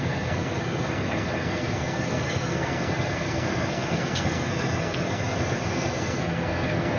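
A steady machine drone, a low hum under an even hiss, unchanging throughout.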